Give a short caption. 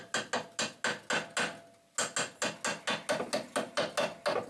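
A copper hammer tapping the drill motor's steel pivot pin through its mounting holes. It starts with a few separate blows.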